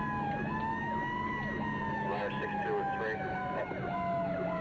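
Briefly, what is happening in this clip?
Fire truck siren.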